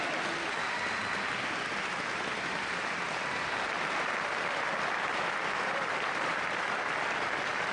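A crowd applauding, a dense steady clapping that grows a little louder about halfway through and then fades out near the end.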